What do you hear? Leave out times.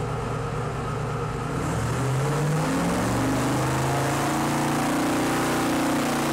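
Twin-turbo 454 cubic inch LS V8 running.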